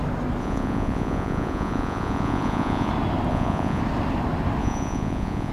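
Road traffic running through a city intersection: a steady low rumble of cars and buses, with one vehicle passing whose sound swells about halfway through and then fades.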